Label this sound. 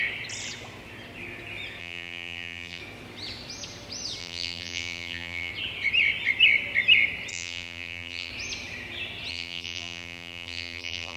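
songbird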